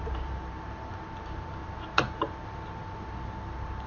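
Two sharp computer mouse clicks about a quarter second apart, a little over two seconds in, over a faint steady high-pitched whine.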